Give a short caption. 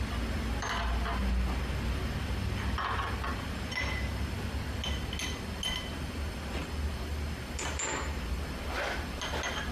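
Open-end steel wrench and steel hold-down clamps clinking on the cast-iron table of a metal planer as the clamps and nuts are worked loose: scattered sharp metal clinks at irregular intervals.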